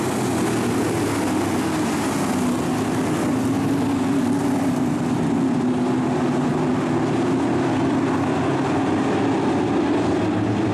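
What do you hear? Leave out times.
A field of pro stock dirt-track race cars, V8 stock cars, running together at race speed, several engines heard at once. Their pitch rises and falls as drivers accelerate and lift.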